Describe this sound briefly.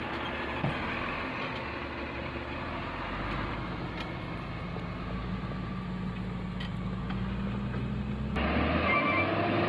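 Motor grader's diesel engine running steadily as the machine grades a dirt road.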